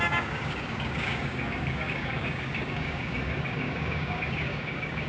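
Steady low rumble of vehicle engines idling and creeping in a slow traffic jam, heard from inside a vehicle, with a busy crowd's voices in the background.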